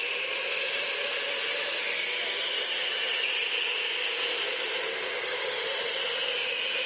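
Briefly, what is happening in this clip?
Electric go-kart motors whining as the karts lap the track, the pitch drifting up and down as they speed up, slow for corners and pass.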